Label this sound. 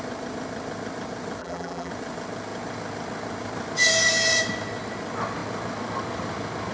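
level crossing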